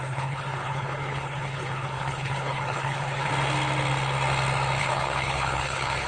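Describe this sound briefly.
Komatsu excavator's diesel engine running steadily under load as it digs and swings its bucket.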